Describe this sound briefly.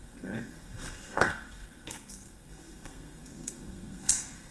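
Hand tools being picked up and handled on a wooden tabletop, wire strippers among them: scattered clicks and knocks over a steady room hiss.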